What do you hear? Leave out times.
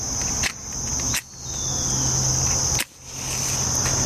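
Steady high-pitched drone of insects, with scattered small clicks and a few sharper knocks from hands handling a small container and a box of matches.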